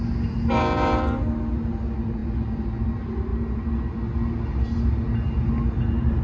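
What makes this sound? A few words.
train horn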